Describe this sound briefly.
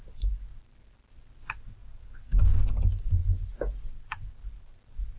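Typing on a computer keyboard: scattered key clicks in short, irregular runs separated by pauses, some with a dull thud underneath.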